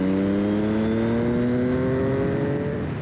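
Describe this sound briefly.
Yamaha Tracer 900GT's three-cylinder engine through an Akrapovic exhaust, running at a steady pitch under way.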